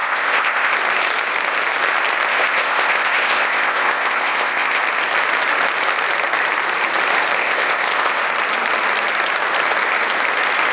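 Audience applauding in a hall, a steady sustained round of clapping that thins out near the end.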